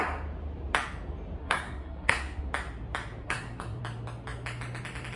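Ping pong ball bouncing on a hard surface after a missed throw at the cups: a sharp first bounce, then about a dozen lighter bounces coming quicker and quicker until it rattles to rest.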